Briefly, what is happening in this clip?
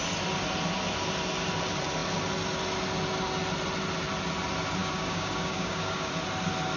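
Fiber laser marking machine running while it engraves an aluminium plate.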